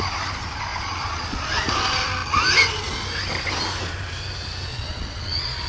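Losi Rock Rey RC rock racer driving away: its brushless electric motor and drivetrain whine, sweeping up in pitch as it speeds up about two and a half seconds in, along with tyre noise on pavement.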